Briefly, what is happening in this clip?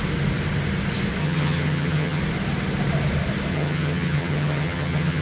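Cabin noise of a twin-engine jet airliner taxiing with its engines at idle.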